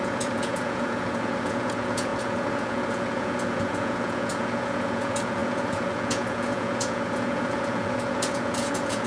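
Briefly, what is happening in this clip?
A microwave oven running with a steady hum, with frequent sharp crackles and pops from a burning, sparking steel-wool pad and pencil inside it.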